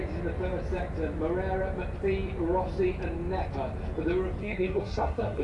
british motorcycle grand prix 2022 ... moto three qualifying two ... outside of copse ... dpa 4060s clipped to bag to zoom h5 ...